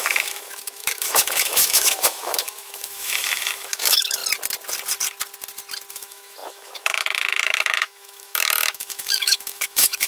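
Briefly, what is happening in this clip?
Wet concrete being worked into a wooden column form by hand: repeated scraping and knocking of tools against the bucket and formwork.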